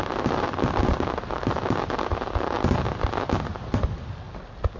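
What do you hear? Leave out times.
Aerial firework shells bursting in a rapid, irregular series of sharp booms.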